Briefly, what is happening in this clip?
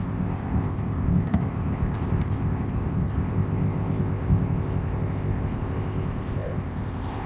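Steady rush of wind and road noise from a car driving with its windows open, the wind buffeting the microphone at the open window.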